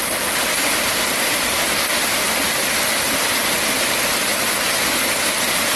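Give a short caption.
Steady rain falling, an even hiss of rain throughout.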